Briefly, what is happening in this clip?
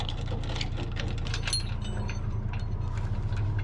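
A vehicle engine idling steadily, with metal clinks and rattles from trailer safety chains being handled at the ball hitch.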